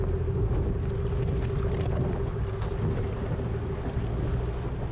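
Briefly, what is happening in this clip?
A four-wheel-drive vehicle's engine pulling under load off-road, the revs rising and falling, with a steady whine running through it and wind buffeting the outside-mounted microphone.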